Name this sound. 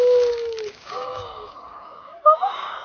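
girl's voice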